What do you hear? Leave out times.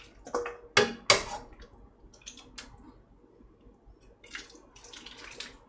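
Samgyetang broth being ladled into a bowl: a series of short pours and splashes, with a few sharp knocks of the ladle or dish.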